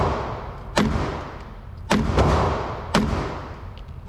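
Beretta 87 Cheetah .22 LR pistol firing a steady string of shots, about one a second, each crack ringing out in the reverberation of an indoor range. The pistol is cycling normally.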